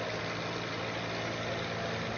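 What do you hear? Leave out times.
Vintage Massey Ferguson tractor engine running hard under load, pulling a weight-transfer sled.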